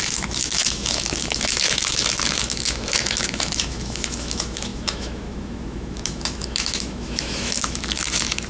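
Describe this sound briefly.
Foil Pokémon trading-card booster pack crinkling and tearing as it is handled and opened by hand. It comes in two spells of dense crackling with a short pause in between.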